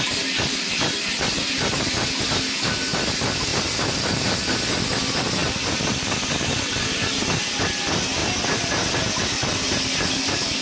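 Many large bells worn by a troupe of Perchten, clanging and rattling together in a dense, unbroken din.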